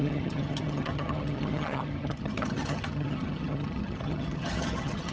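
Steady low motor hum, with a handful of sharp clicks and dull knocks about a half to two and a half seconds in.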